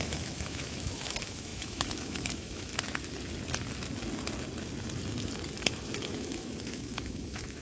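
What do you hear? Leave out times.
Wood fire crackling: irregular sharp pops and snaps over a steady low rush of burning.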